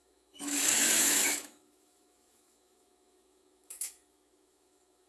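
Industrial sewing machine stitching in one short run of about a second, topstitching a waistband strip, then stopping. About four seconds in there is a single brief click.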